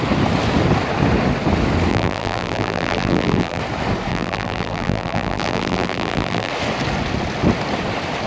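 Strong wind blowing across the microphone, buffeting it unevenly in gusts.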